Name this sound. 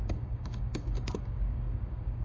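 computer keyboard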